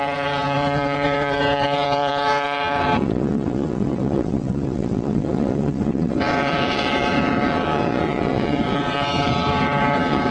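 Cruise ship Nautica's whistle sounding two long steady blasts for departure: the first, deep and full, lasts about three seconds; the second starts about five and a half seconds in, higher without the deep tone, and is still sounding at the end. Wind buffets the microphone between blasts.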